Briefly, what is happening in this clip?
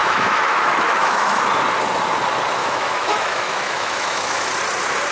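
Road traffic passing by, with the engine and tyre noise of each vehicle swelling and fading in turn.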